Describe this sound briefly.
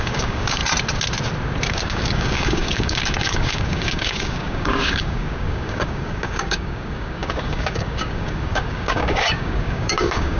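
Small metal clinks, taps and scrapes of camp cookware being handled by hand, a mess tin among it, in irregular clusters with short pauses between.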